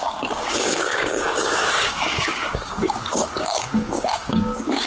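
People slurping and chewing squid and radish soup: wet slurps of the broth and squid pieces, mixed with chewing and a few light clicks of utensils.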